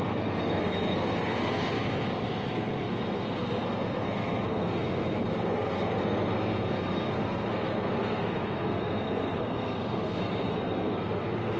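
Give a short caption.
Loaded Norfolk Southern freight train rolling past on Horseshoe Curve: a steady rumble of cars and wheels on the rails with high-pitched flange squeal that comes and goes. The train's two rear-end helper diesel locomotives, led by a GE AC44C6M, pass as they push it upgrade.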